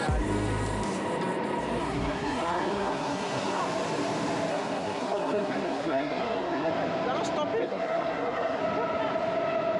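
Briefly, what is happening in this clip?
Electric S-Bahn commuter train pulling into an underground station.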